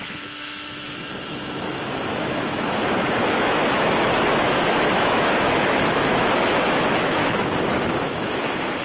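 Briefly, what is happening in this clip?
Onboard sound of an Align 600 R/C helicopter in flight: a steady motor and rotor whine with several held tones.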